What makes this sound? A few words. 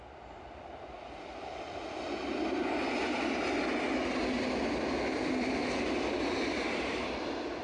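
train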